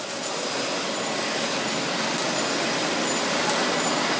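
Holographic film embossing machine running: a steady, even mechanical noise with no change in speed.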